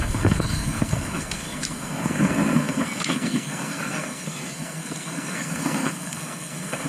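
Close handling noise as a freshly caught common snakehead is gripped and held up with a plastic lip grip: rustling and brushing against the microphone, heaviest in the first second or so, with a couple of sharp clicks around two and three seconds in.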